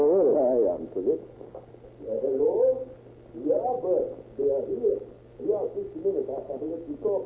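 Speech only: voices talking in an old radio drama recording, over a steady low hum.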